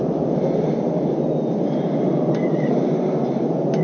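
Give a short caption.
Steady, even rumbling background noise, like distant traffic.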